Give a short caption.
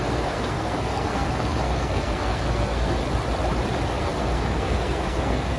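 Shallow river water flowing and rippling over a riffle, a steady rushing wash.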